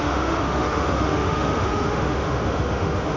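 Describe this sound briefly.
High Speed Train (InterCity 125) passing at speed.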